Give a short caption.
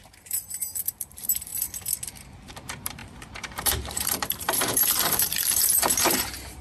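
Long-throw steel bolt gate lock being worked by hand: metal clicking and rattling in bouts as the lock is operated and the bolt slides.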